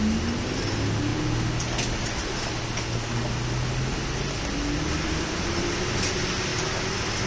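City bus engine and drivetrain heard from inside the cabin as the bus drives on, the pitch rising twice as it gathers speed, over a steady hiss of tyres on the wet road.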